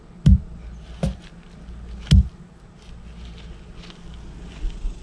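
A few sharp knocks, the loudest nearly two and a half seconds in: a small child striking dry cicada shells lined up on a rubber tyre with a hammer to squish them.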